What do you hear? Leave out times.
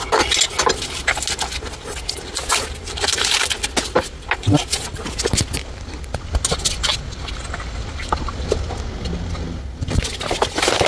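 Irregular light clicks, clinks and small knocks, scattered unevenly and without any steady rhythm, typical of hand work with tools and small metal parts.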